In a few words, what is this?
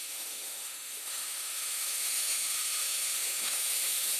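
frying food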